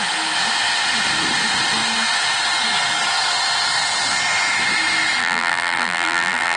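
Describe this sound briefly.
CNC router spindle running with a steady high-pitched whine while its fine engraving bit mills isolation traces into a copper-clad PCB blank. A lower tone comes and goes under the whine.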